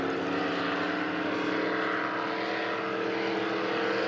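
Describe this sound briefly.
High-powered race boat engines running at full speed.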